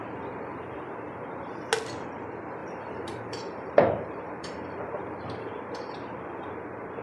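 Hot oil sizzling steadily as onion fritters deep-fry in a steel kadai, while they are lifted out half-fried with a steel slotted spoon. The spoon knocks sharply on the pan twice, about one and a half and three and a half seconds in, the second knock the louder, with a few fainter ticks between.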